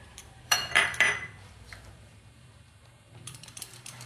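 Metal spoon knocking and scraping against a bowl while stirring a thick batter: three loud ringing clinks about a second in, then a run of quick light taps near the end.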